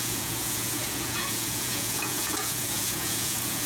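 Ramen noodles with chicken, bean sprouts and onion sizzling in a hot pan over a gas flame as they are stirred and tossed with metal tongs, with a few clinks of the tongs against the pan a little over two seconds in. A steady low hum runs underneath.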